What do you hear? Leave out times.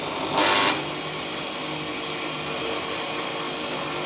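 Analog Märklin H0 model locomotive running slowly on metal track, a steady mechanical hum and rumble from its motor and wheels.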